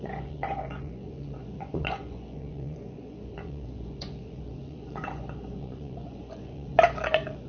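Close-miked drinking and glassware handling: a sharp click at the start, scattered small clicks and wet sips, then a burst of clinks and liquid sounds about six and a half seconds in as a glass mug is handled and tilted.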